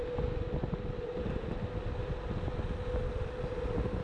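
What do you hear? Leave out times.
Kaabo Skywalker 10H electric scooter's 800 W rear hub motor whining at a steady pitch while riding at speed, over wind buffeting the microphone and road rumble.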